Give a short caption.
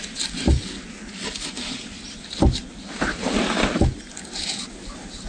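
Twine being pulled and wrapped around wooden log posts by a gloved hand: rustling and scraping of cord and glove on bark, with a few sharp knocks.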